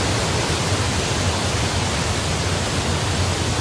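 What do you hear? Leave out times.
Small forest stream running over rocks: a steady, unbroken rush of water with a low rumble beneath.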